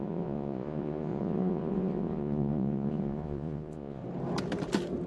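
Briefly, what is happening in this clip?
Toyota Corolla's engine and road noise heard from inside the cabin while driving, the engine note rising and falling as the car accelerates and eases off, with scattered small clicks and knocks.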